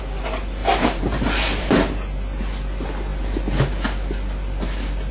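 Sneakers being handled: a few knocks with soft rustling between, the loudest a sharp knock about two seconds in.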